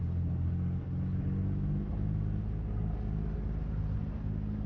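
Sailboat's inboard diesel engine running steadily under way, throttled up a little about a second in, so its low drone steps up in pitch.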